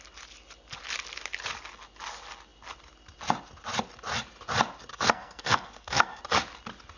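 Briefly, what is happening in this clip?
Kitchen knife chopping napa cabbage on a wooden cutting board.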